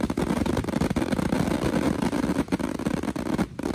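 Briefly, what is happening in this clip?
Finale barrage of a fireworks display: a loud, dense, continuous run of shell bursts and crackle.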